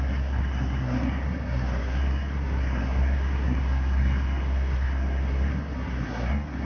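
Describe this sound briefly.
Engine of a Hooby LC90 narrow-track crawler crane running steadily while the crane slews and the boom is worked.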